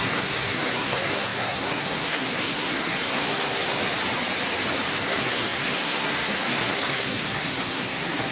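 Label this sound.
waterfall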